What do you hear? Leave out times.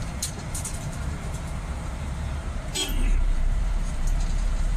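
Road and engine noise heard from inside a moving vehicle.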